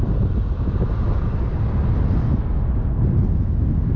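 Loud, steady wind rumble on the microphone, a constant low rush with no break.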